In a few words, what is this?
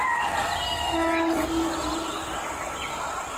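train horn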